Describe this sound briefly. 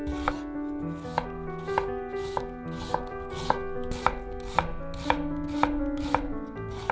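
Chef's knife slicing a peeled onion half on a wooden cutting board.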